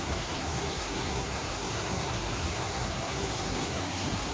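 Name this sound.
flowing water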